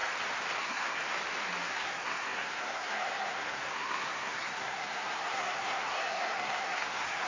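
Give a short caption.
Concert-hall audience applauding, steady even clapping that neither builds nor fades.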